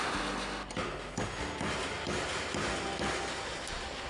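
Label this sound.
hammer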